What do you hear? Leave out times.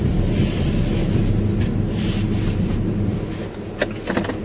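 Low, steady rumble of the car heard inside the cabin.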